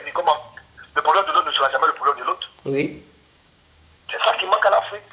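Speech only: a man talking in short phrases with pauses between them.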